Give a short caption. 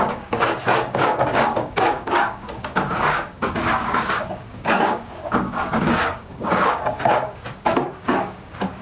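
Hand plastering tool scraping over wet cement render on a brick wall, in quick repeated strokes as the plaster is worked smooth along the corner.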